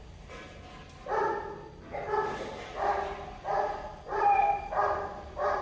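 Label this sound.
dog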